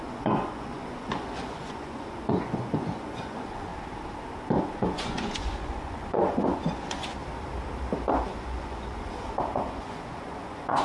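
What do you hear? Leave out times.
Ceramic plates and bowls set down one at a time on a wooden table and wooden trays.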